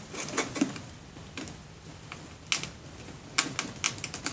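Fingers tapping and rubbing on a glossy cardboard box while it is handled, a scatter of faint light clicks and taps, most of them in the second half.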